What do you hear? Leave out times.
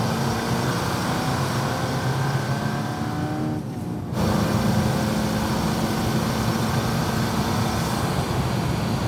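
Seat Leon ST estate car driving, its engine pulling with the pitch climbing as it accelerates, over tyre and road noise.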